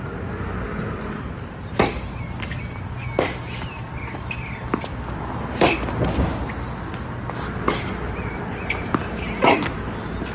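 Tennis ball struck by racquets in a rally on a hard court: sharp pops a second or two apart, with softer ball bounces between them. The loudest hit comes near the end.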